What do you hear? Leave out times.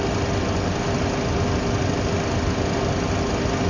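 Steady cockpit drone of a Boeing 737 Classic full flight simulator in the climb: simulated jet engine and airflow noise, with a constant hum running through it.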